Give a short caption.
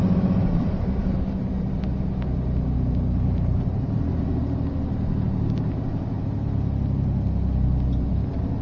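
Five-ton truck's engine running, heard from inside the cab: a steady low drone with road rumble.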